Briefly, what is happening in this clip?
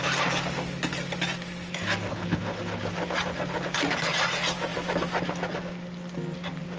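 Sliced onions sizzling in a stainless steel skillet on low heat as they caramelize, stirred and tossed with metal tongs that scrape and clink against the pan.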